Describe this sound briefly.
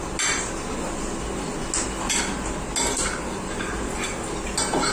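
Spoons and forks clinking and scraping against bowls and plates as two people eat: a handful of sharp clinks.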